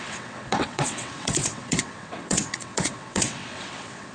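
Computer keyboard keystrokes: about eight separate, unevenly spaced key presses, as numbers are typed into software fields.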